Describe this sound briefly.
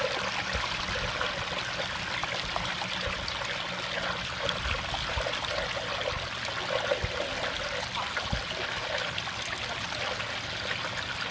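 Small backyard koi-pond waterfall running: water splashing and trickling steadily over rocks into the pond.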